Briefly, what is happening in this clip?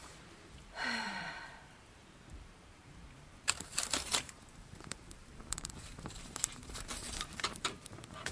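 Wood fire crackling.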